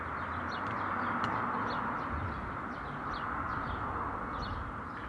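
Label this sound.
birds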